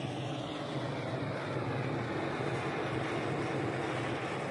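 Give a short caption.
A motor running steadily under a broad, even hiss, with no breaks, while a hose-fed wand tool is worked at the skid-steer's lift-arm pivots.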